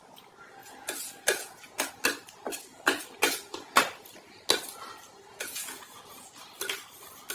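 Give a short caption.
Close-miked eating at a steel plate.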